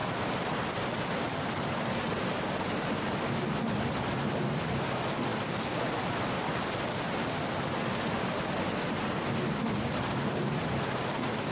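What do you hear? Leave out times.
Steady rain falling, an even hiss.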